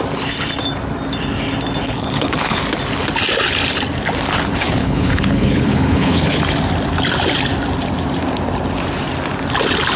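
Handling noise on a fishing kayak as a bass is fought and landed: scattered knocks and clicks of rod, reel and gear against the plastic hull over a steady low rumble of water and wind.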